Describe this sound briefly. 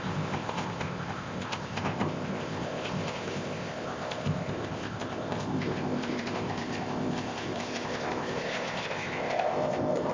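A 7¼-inch gauge miniature railway train on the move, heard from a carriage: the diesel locomotive's engine running steadily, with frequent clicks of the wheels on the track.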